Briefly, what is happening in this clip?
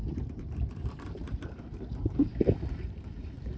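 Water trickling and splashing, with a few knocks.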